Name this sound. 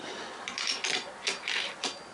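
air rifle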